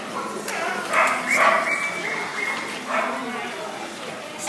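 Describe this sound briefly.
A dog barking several times, with people talking in the background.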